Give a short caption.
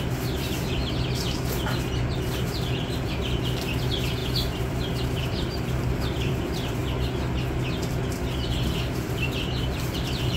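A flock of chicken chicks peeping continuously, many short high chirps overlapping, over a steady low hum.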